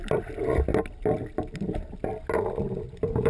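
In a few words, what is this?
underwater water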